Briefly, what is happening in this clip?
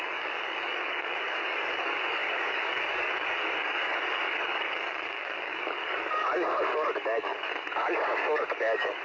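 Shortwave radio static.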